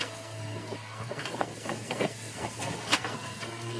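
L&T Komatsu crawler excavator's diesel engine running steadily, with scattered sharp knocks and clatter as soil and stones drop from its bucket into a tipper truck's steel bed and the machine swings back to dig. A steady whine comes in near the end.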